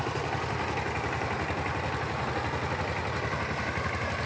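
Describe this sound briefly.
The single-cylinder diesel engine of a two-wheel power tiller runs steadily under load while the machine tills wet paddy mud.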